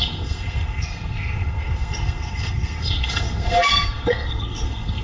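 Songbirds chirping over a low steady rumble. About three and a half seconds in, a single loud, sharp ringing knock as the telescoping flagpole seats in its ground sleeve, followed shortly after by a weaker knock.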